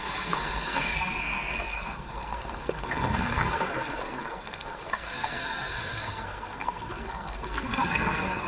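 Underwater ambience: a steady, muffled water noise with a low rumble.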